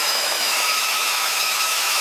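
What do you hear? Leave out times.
Bandsaw running steadily at full speed: a loud hiss with one high, steady motor whine.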